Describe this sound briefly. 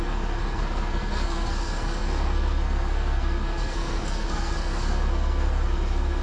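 Autocar semi truck's diesel engine idling steadily, a low rumble with a steady whine above it, while the lowboy trailer's hydraulic tail ramps are being raised.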